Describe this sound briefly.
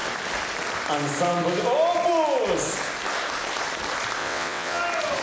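Audience applauding after a piece.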